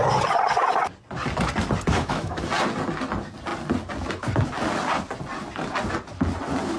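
Two dogs growling at each other, cut off abruptly about half a second in. Then quieter, irregular thumps and scuffles of a dog spinning on a carpet.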